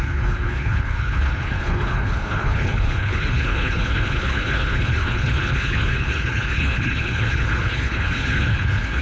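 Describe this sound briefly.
Holden VY Commodore's 3.8-litre V6 running hard at track speed, heard through heavy wind rumble on an outside-mounted camera along with tyre noise.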